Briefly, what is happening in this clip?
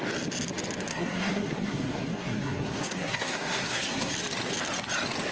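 Wind rushing over a camera microphone carried on a moving bicycle: a loud, steady noise with no letup.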